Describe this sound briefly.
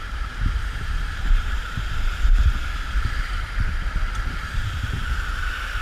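Steady rush of muddy flash-flood water running through a sandstone slot canyon, with low wind buffeting on the microphone and a few soft thumps.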